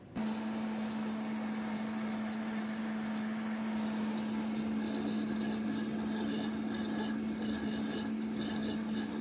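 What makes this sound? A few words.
blender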